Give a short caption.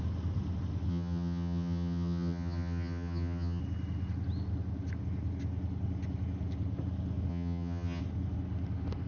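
A steady low rumble throughout.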